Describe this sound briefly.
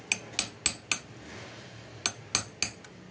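Light, quick hammer taps on a steel punch set against the edge of a broken screw in an air rifle's action, knocking it round to unscrew it while sparing the threads.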